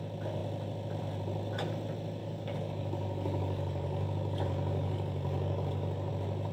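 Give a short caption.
JCB backhoe loader's diesel engine running steadily while the backhoe arm and bucket work against a tree trunk, with a few faint clicks.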